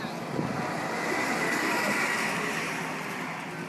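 A road vehicle passing by on the bridge, its noise swelling to a peak about halfway through and then fading, over faint crowd chatter.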